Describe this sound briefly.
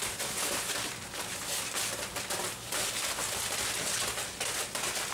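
A litter of young Doberman puppies scrambling and pouncing over wood-shavings bedding: constant rustling and scratching of shavings and claws.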